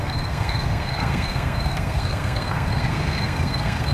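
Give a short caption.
Outdoor background: a steady low rumble.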